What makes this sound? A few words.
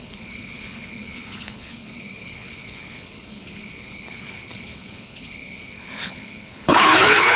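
insects and screaming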